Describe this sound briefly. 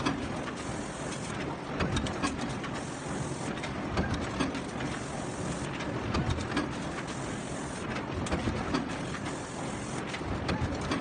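Multi-station stamping press line with deep-drawing dies and a transfer feeder running: steady mechanical clatter full of sharp clicks and knocks as sheet-steel blanks are moved between die stations, with a few short spells of hiss.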